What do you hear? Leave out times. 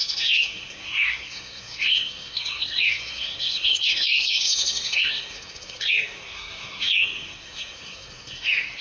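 Several songbirds singing in an overlapping morning chorus.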